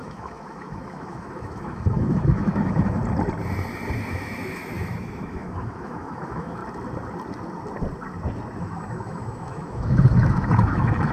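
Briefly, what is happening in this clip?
Scuba diver breathing through a regulator underwater.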